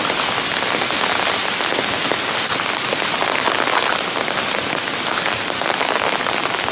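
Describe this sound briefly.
Heavy typhoon rain hissing on grass, leaves and a puddled path, with scattered drop ticks.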